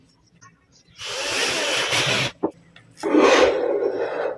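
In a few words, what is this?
cordless drill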